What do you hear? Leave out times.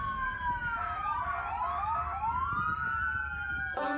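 Sirens from several police vehicles sounding together.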